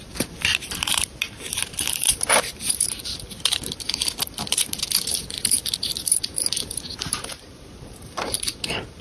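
Close hand-work noises on a freshly cut lamp cable: irregular scratchy rustling and tearing with many sharp clicks, pausing briefly before a few last clicks near the end.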